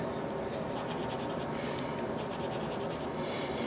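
Pen scribbling on paper, shading in squares of a puzzle grid in two short spells of quick strokes, with a single click near the end.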